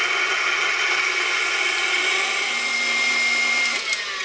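KitchenAid stand mixer whipping heavy cream with its wire whisk at high speed, a steady motor whir. About four seconds in it is switched off and the motor winds down, its pitch falling.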